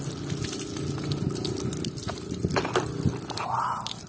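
Tap water pouring in a thin stream onto a plastic toy crocodile and splashing on a concrete floor as it is rinsed of mud. A couple of light knocks come about three seconds in.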